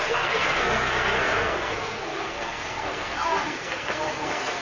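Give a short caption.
Motor scooter riding past.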